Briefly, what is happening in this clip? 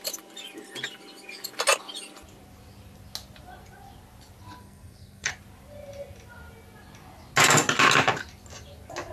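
Hands handling a small DC motor and its fibreglass blade on a workbench: scattered clicks and taps.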